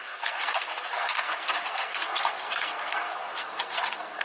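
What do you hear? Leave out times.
Handling noise on a Honda EU2000i inverter generator: clicks and knocks as the plastic side panel is fitted back on.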